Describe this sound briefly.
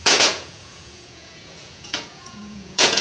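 A few sharp clicks and knocks as a gas stove burner is lit.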